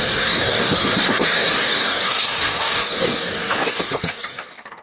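Homemade table saw's circular blade spinning with a steady high whine, with a brief louder, shriller stretch about two seconds in. The sound fades away near the end.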